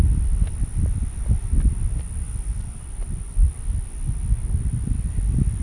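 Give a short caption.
Wind buffeting an outdoor microphone: an uneven low rumble that rises and falls in gusts, with a faint steady high-pitched whine above it.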